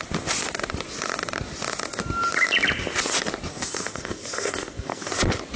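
Japanese bush warbler (uguisu) singing a short phrase, a held whistle that steps up into quicker higher notes, about two and a half seconds in. Scattered clicks and rustles run throughout, with a sharper knock near the end.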